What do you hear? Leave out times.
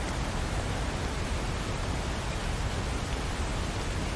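Steady rain: an even, unbroken hiss with no separate drops or thunder standing out.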